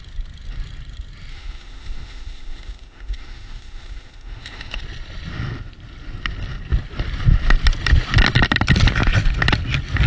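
Willow branches scraping and crackling against the camera, a dense run of rustles and knocks that is loudest over the last few seconds, over a low rumble of handling noise.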